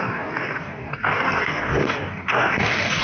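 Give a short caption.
Small waves lapping at a pebbly lake shore, with wind on the microphone.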